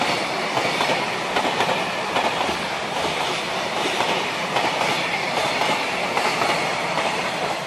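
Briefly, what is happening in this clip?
A JR Freight EF210 electric locomotive passing with a long train of mostly empty container flatcars, wheels clattering over the rail joints.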